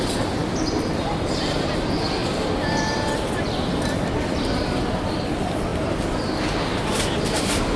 Saint-Vincent de Paul, Paris, France - customers, waitress and birds in a station